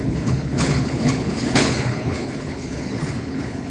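Wheeled ambulance stretcher being pushed over a hard floor: a steady rumble of rolling wheels with a few sharp rattling knocks from the frame, easing off a little in the second half.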